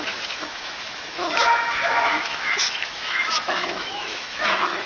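Standard poodle puppies playing and making short yips and whimpering calls, several brief calls spread through the few seconds.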